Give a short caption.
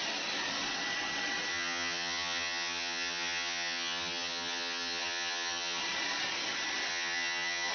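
Ionic hair dryer running on its third, cold-air setting.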